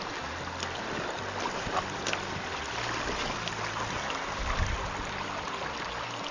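River water rushing steadily over a stony bed, with a few faint clicks.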